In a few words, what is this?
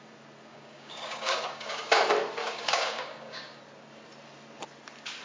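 animal cage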